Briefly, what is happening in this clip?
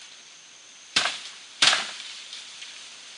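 Rustling and small snaps in undergrowth.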